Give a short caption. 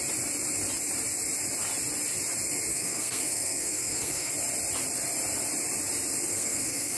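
Steady low hiss and hum, with a few light clicks and knocks of a wooden spoon against a frying pan as the food is stirred.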